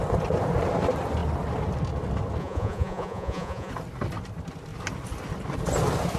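Golf cart driving along, with wind rumbling on the microphone and scattered small knocks and rattles as it rolls over gravel.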